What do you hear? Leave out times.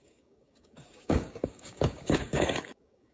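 A climber coming off a boulder and landing on crash pads.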